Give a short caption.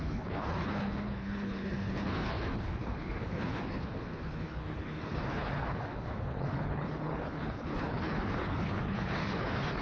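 Snowmobile engine running under throttle while riding.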